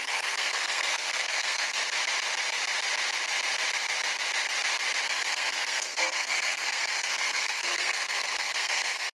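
Spirit box scanning radio frequencies, giving a loud, steady hiss of static that cuts off suddenly near the end.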